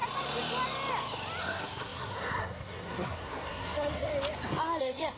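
A motorcycle engine running at low speed as it rolls up, a steady low hum under women's voices calling and talking over it.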